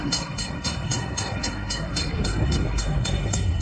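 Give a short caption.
Safetran mechanical crossing bell ringing with rapid, even strokes as a Union Pacific locomotive horn approaches.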